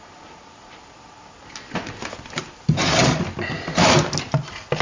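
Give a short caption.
A plastic tub with a snap-on lid is handled on top of a plastic kitchen trash can.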